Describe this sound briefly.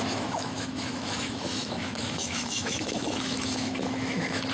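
French Bulldog puppies about two and a half weeks old snuffling and suckling at their mother, with many small scattered clicks and soft noises, over a faint steady hum.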